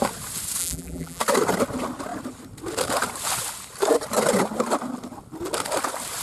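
Ice auger being worked up and down in a freshly drilled hole through double ice, scraping and crunching ice chips and slush in about four bursts.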